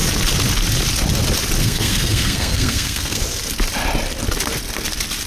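Specialized Stumpjumper 29er mountain bike riding along a muddy, leaf-covered singletrack: tyres rolling over wet leaf litter and slick mud, with low rumble on the camera microphone. A few sharp clicks come from the bike in the second half.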